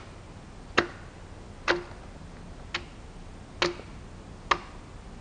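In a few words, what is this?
axe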